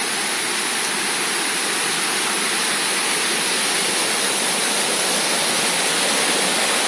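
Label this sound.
river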